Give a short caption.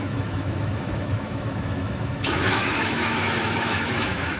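Electric mixer grinder with a steel jar blending sautéed mushrooms and cream into a puree.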